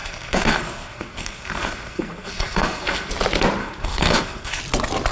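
Clear plastic shrink wrap being pulled off and bunched up by hand, crinkling and crackling in irregular bursts.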